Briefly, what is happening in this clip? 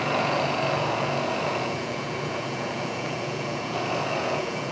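Vertical milling machine spindle running steadily while a drill bit cuts down into a round metal part.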